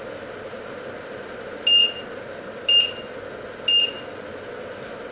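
Touch-control beeps from a glass-ceramic cooktop as its buttons are pressed: three short, high beeps about a second apart, over a steady hiss.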